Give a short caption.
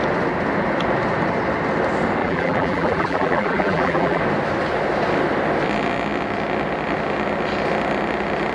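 Sightseeing boat's engine running steadily as the boat moves along the shore, a loud even noise with no clear beat.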